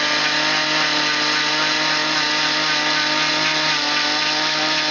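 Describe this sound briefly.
Gas chainsaw cutting into a wood carving, held at high revs for long stretches.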